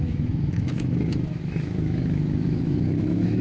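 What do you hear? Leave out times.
Small motorcycle's engine running while riding along a street, with road and wind noise; the engine note changes in pitch as the throttle varies.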